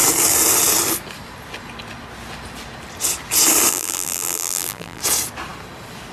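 A person slurping sweet potato noodles from a bowl: two long, loud, hissing slurps, the second starting about three seconds in, followed by a couple of short sucks.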